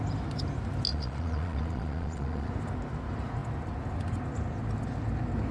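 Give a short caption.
Steady low rumble in the background, with a few faint, sparse metallic clicks of hand tools as the ignition coil's hold-down bolt is fitted on the engine.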